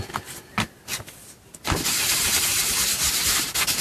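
A hand rubbing across collaged paper, a steady dry scrubbing that starts about two seconds in, after a few light taps.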